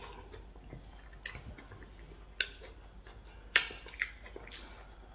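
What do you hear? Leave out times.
Close-up eating sounds of a man chewing pounded yam with ogbono soup and meat: irregular wet lip smacks and mouth clicks, with the squish of fingers working the food.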